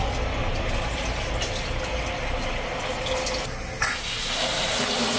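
Water running steadily into a container as it fills up.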